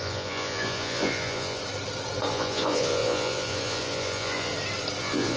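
Keema (minced mutton) sizzling in its separated oil in an open pressure cooker, with a few light knocks as cubed potatoes are dropped in.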